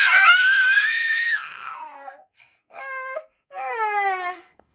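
A toddler's loud, high-pitched squeal lasting about two and a half seconds, then two shorter wordless vocal sounds that fall in pitch; the child is smiling, so it is a playful squeal, not crying.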